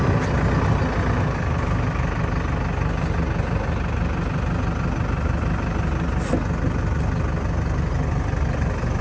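JCB 3DX backhoe loader's diesel engine running steadily.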